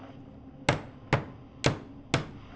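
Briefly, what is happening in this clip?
Hammer driving nails into a wooden board.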